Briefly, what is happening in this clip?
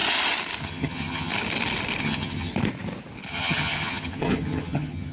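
Aerial firework shells bursting overhead.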